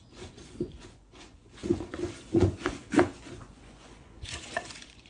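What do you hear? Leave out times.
Handfuls of young radish greens and spring cabbage dropped into a plastic kimchi container.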